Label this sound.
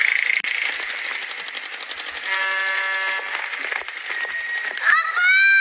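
car horn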